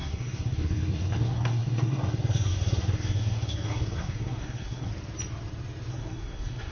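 A low engine rumble that swells about half a second in and fades over the next few seconds, as of a motor vehicle passing.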